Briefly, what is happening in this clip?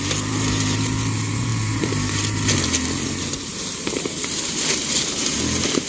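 Peanut plants being pulled up by hand: leaves and stems rustling, with soil crackling and pattering off the roots in scattered clicks. A steady low hum runs underneath.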